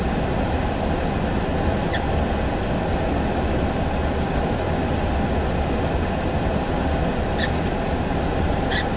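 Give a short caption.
Steady low rumble inside a parked car.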